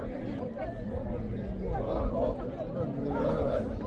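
Several people's voices talking over one another: overlapping chatter.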